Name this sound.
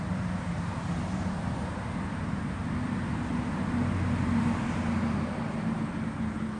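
honeybee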